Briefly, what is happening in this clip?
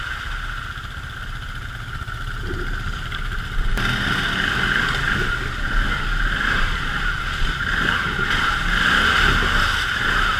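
Quad (ATV) engine running on a woodland dirt trail, heard on board.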